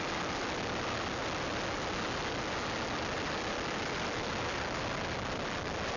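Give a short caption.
Pulse jet engines running flat out, their tubes glowing red-hot: a continuous, very loud, rough buzzing blast with a steady tone running through it.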